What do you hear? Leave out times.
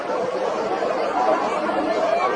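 A large colony of sea lions hauled out on rocks, many animals barking and calling at once in a dense, unbroken chorus.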